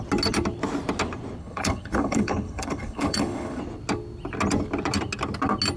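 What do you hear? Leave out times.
Ratcheting wrench clicking in quick runs while a brake line flare nut is turned down into a brake master cylinder.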